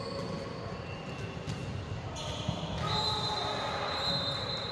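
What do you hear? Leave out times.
Volleyballs being hit and bouncing on a sports-hall floor, with players' voices in the background.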